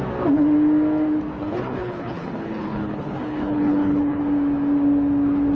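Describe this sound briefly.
Porsche 997 GT3 RS Mk2's flat-six engine heard from inside the cabin at full throttle.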